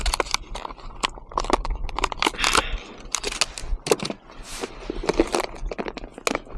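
A run of irregular sharp clicks and crunching crackles, uneven in strength, over a low rumble.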